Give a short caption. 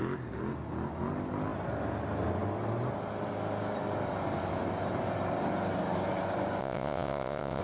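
Off-road vehicle's engine running, its pitch rising and falling as the revs change.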